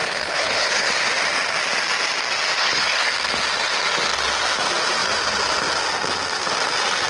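Pyrotechnic ground fountains (gerbs) spraying sparks: a loud, steady hiss with light crackles running through it.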